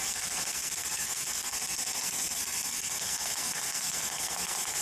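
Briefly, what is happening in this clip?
Air impact wrench hammering without a break on a cylinder head bolt, loosening it.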